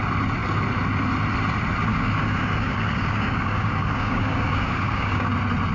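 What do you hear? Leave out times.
Engine of a tracked amphibious all-terrain vehicle running with a steady drone as it works through a river of floating ice floes.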